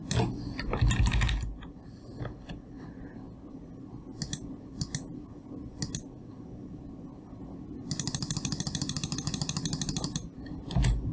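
Computer keyboard and mouse clicks: scattered single keystrokes and clicks, then a fast, even run of about two dozen clicks lasting about two seconds near the end.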